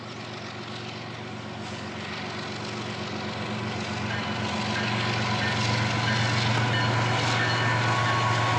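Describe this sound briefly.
A diesel-hauled freight train passing.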